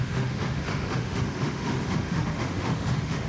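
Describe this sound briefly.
Steam locomotive working hard as it hauls a train away, its exhaust chuffing in a steady, even rhythm over a hiss of steam, fading as it pulls into the distance.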